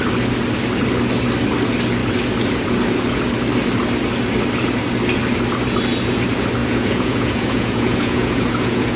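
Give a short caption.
Large aquarium's air stones bubbling and water splashing steadily, over a low steady hum.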